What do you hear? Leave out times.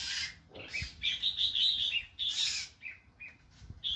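Songbirds giving repeated, rough alarm calls.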